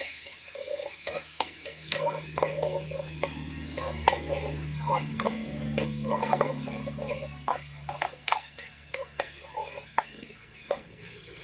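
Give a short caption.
Steel wok ladle scraping and clanking against a wok over and over as diced vegetables are stir-fried, with light sizzling underneath.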